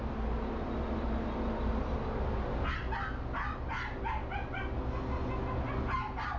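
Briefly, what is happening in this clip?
Dogs barking and yipping in short bursts.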